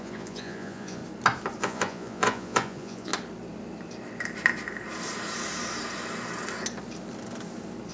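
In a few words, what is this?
breath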